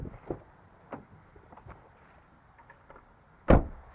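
Rustling handling noise on the camera's microphone with a few soft knocks, then one sharp, loud thump near the end.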